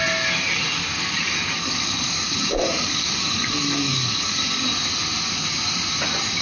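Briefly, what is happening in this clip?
Steady high hiss of a sawmill running, broken by a few sharp knocks.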